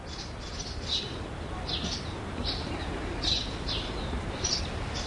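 Birds chirping in the background: short high chirps, roughly two a second and irregularly spaced.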